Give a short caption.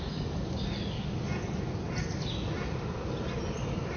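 Many short bird calls scattered all through, over a steady low rumble.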